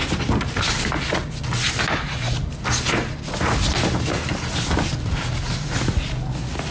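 Scattered soft clicks and rubbing sounds: handling noise of the smartphone that is recording, held in the hand while its screen is scrolled.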